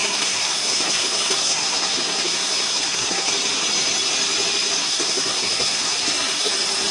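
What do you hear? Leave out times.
Lathe turning a 1.4301 (304) stainless steel pipe, the carbide tool cutting along its outside.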